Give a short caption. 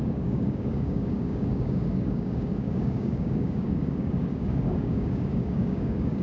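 Steady cabin noise inside an Airbus A320-214 descending on approach: the hum of its CFM56 engines and the rush of air over the airframe, with a faint steady tone running through it.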